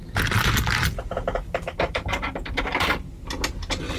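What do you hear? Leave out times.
Mini claw machine: scattered clicks and several loud rattling, knocking bursts.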